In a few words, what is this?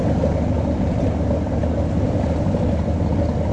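boat engine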